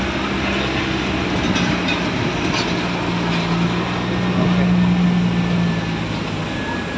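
Steady roar of airport apron noise from jet aircraft and a baggage tractor towing carts past, with a low hum that grows louder in the middle.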